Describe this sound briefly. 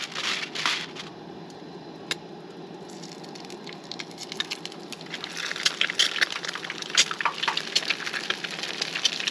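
Two eggs frying in hot oil in a pan on a camp stove, crackling and spitting.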